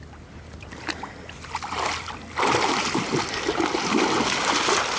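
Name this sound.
dog splashing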